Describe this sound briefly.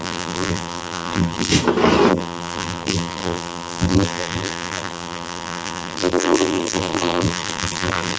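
Kitten food bowls and saucers knocking and clinking on a wooden floor as they are set down and nudged about, with scattered light clicks in between.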